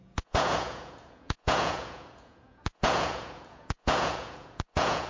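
Five 9mm Glock 19 pistol shots fired about a second apart, each a sharp crack with a long echoing tail that dies away over nearly a second.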